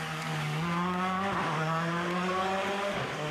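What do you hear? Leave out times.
Škoda Fabia Rally2 evo rally car's 1.6-litre turbocharged four-cylinder engine running hard through a corner.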